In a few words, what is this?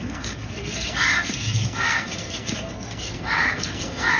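crow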